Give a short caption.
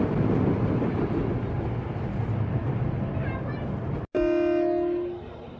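Timber Twister roller coaster train rumbling along its steel track.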